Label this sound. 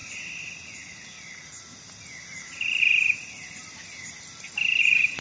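cricket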